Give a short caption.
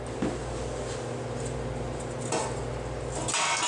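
Metal clicks and clinks as a sheet-metal access panel is unscrewed and taken off a potter's wheel frame.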